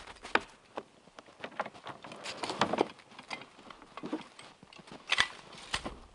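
Snow crunching and scuffing, with scattered clicks, knocks and rustles of gear and straps being handled in a plastic sled. A low rumble joins about five and a half seconds in.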